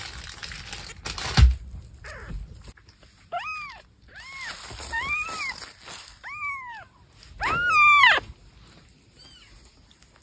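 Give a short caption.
Young kittens mewing: about seven short, thin calls that rise and fall in pitch.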